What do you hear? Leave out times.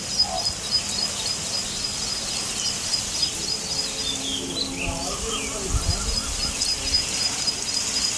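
Outdoor garden ambience: a high, pulsing trill that runs in long spells with brief breaks, and a few short falling bird chirps now and then.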